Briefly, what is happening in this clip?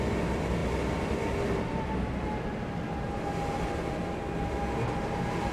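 Opel Corsa OPC's four-cylinder engine with a full exhaust running at high revs under full throttle, heard from inside the car over wind and road noise. The engine note climbs slowly.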